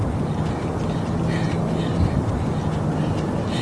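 Steady low rumble of distant road traffic with a faint hum, heard across a wide open valley.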